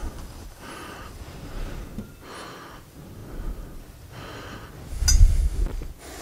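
Soft rustling and handling sounds as altar vessels are cleaned and set aside at a side table, recurring about once a second like quiet breaths. A louder thump with a sharp click comes about five seconds in.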